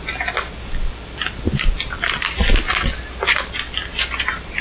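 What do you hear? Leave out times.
Black plastic wrapping crinkling and rustling as it is handled and pulled off a long wrapped package, with scattered clicks and taps.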